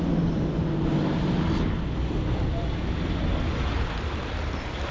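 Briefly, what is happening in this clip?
Garbage truck engine running with a heavy low rumble, its pitch rising and falling several times as it revs, with a couple of short, sharp air-brake hisses.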